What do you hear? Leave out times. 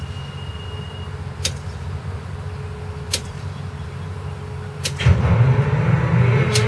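EMD diesel locomotive starting up.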